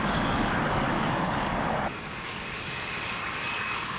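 Ilyushin Il-76 jet transport's four turbofan engines running loud, then, after a sudden drop about halfway through, running more quietly with a faint high turbine whine as the plane taxis.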